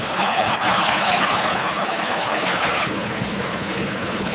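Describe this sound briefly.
Ice hockey arena crowd noise: a steady din of many voices in the rink.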